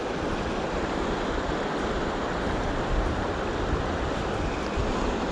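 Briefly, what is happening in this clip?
Steady rush of flowing river water.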